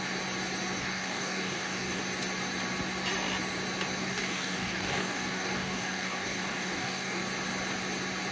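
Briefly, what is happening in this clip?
Supplied-air respirator blower running steadily with a low hum, air hissing out through the hose and airflow gauge.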